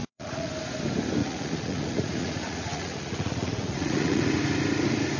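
Busy outdoor crowd bustle with wind rumble on the microphone, cutting out for a moment just after the start. A motor scooter's small engine runs past about three and a half seconds in.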